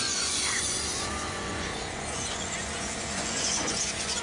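Radio-controlled monster trucks driving and jumping on a grass track, their motors whining up and down in pitch over a continuous rush of noise.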